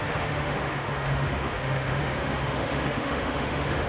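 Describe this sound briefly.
Yamaha R15 V2's single-cylinder engine running at a steady cruise, with a constant rush of wind and tyre noise echoing off the walls of a road tunnel.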